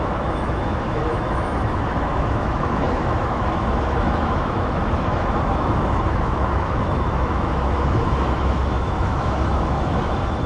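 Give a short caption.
Continuous busy motorway traffic: a steady, unbroken wash of tyre and engine noise.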